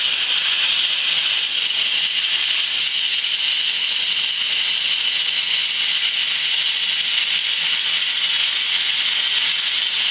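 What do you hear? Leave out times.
Plasma cutter set to 40 amps cutting a steel plate.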